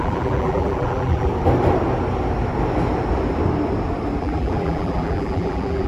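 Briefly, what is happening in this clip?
Inside an MTR M-train subway car running in tunnel: steady wheel and track rumble with traction motor whine.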